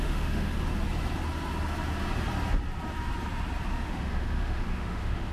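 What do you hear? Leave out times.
City bus passing close by.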